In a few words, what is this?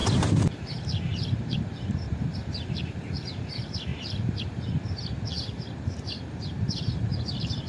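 shovel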